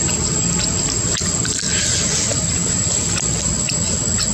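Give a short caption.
Outdoor ambience: a steady low rumble and a constant thin high tone, with scattered sharp clicks and ticks, about half a dozen of them louder than the rest.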